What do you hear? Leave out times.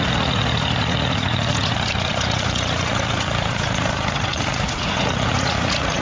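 Vehicle engine running steadily at idle.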